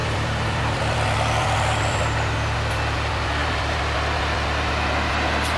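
New Holland CX800-series combine harvester running past at close range: a steady, loud machine noise over a deep, even engine hum.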